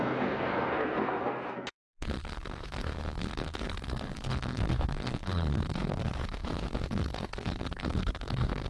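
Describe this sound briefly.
Thunderstorm noise.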